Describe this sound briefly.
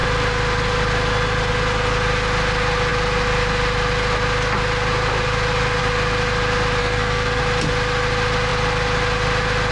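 Toyota 2AR four-cylinder engine idling with the AC compressor engaged while the system is charged with R134a: a steady hum with a constant mid-pitched whine. At idle the compressor is turning slowly, which the owner thinks may be holding the pressures below spec.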